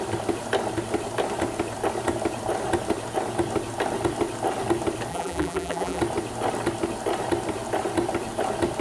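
Janome Decor Computer DC3050 computerised sewing machine running at slow speed, free-motion stitching through a thick quilt sandwich: a steady motor hum with rapid, even needle clicking.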